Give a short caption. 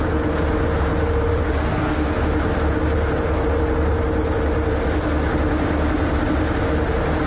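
Ultralight amphibious gyroplane in steady cruise flight, picked up by a camera mounted on the aircraft: the engine and rotor run with a steady low rumble and a droning hum that swells and fades slightly, over a constant rush of noise.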